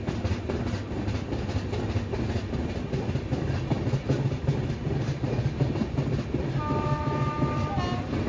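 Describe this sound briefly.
Passenger coach rolling out of a station and gathering speed: steady wheel rumble with clickety-clack over the rail joints, growing a little louder.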